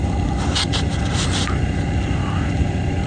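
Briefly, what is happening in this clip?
Steady low outdoor rumble with scattered faint clicks and rubbing from a phone being handled.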